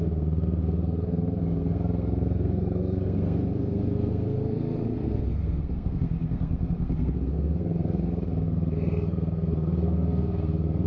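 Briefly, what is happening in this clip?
Honda CBR250RR's parallel-twin engine under way at low speed.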